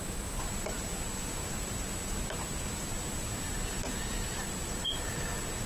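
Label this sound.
laptop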